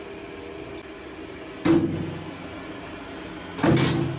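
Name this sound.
clunk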